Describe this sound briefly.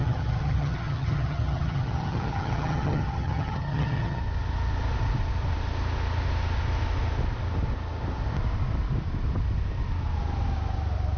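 Riding a motorbike: heavy wind rumble on the microphone over the running engine and road noise, with a faint steady whine that drifts slightly in pitch.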